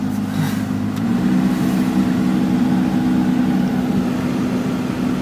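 Honda Civic Aerodeck's engine idling with its heater blower fan running on the top setting, four, pushing air through the vents in a steady rush. The engine's hum changes pitch about a second in.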